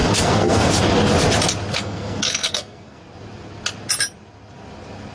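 Brush cutter's small two-stroke engine running steadily, its ignition coil freshly replaced. It cuts out a little under two seconds in, and a few sharp metallic clinks and taps follow as the machine is handled.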